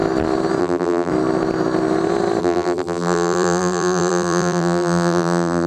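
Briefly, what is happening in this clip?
A micro quadcopter's brushless motors (1811 2000 kV) spinning 5030 Gemfan propellers in flight, heard from on board.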